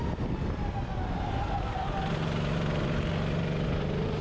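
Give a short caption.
Onboard sound of a Sodi RT-8 rental kart's single-cylinder four-stroke engine running hard at racing speed, its pitch dipping and recovering several times as the throttle eases for corners.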